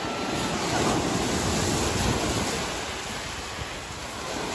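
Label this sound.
sea waves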